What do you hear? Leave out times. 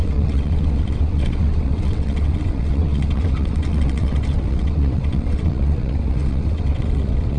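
Airbus A380 cabin noise during the landing rollout on a wet runway: a steady, heavy rumble from the engines at idle reverse and the wheels on the runway, easing slightly as the aircraft brakes.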